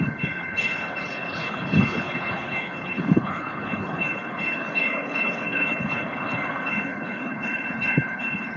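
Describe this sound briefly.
Grade-crossing warning bell ringing steadily as a train approaches, heard as a fast, continuous high ding.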